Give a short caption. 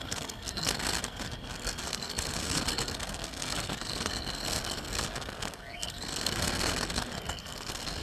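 Radio-controlled racing car heard from a camera mounted on it: a high motor and drivetrain whine that climbs in pitch again and again as the car accelerates, over constant rushing noise from the tyres and the car's movement.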